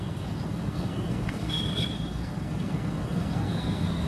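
Outdoor background noise: a steady low rumble, with short high bird chirps now and then.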